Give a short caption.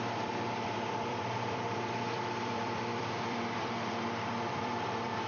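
John Deere tractor engine running steadily under load while pulling a grass mower, with a steady whine over the engine.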